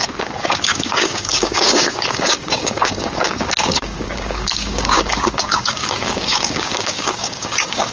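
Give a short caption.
Close-miked eating sounds: biting and chewing glazed roast meat, with crunches and wet clicks, and gloved hands tearing the meat apart.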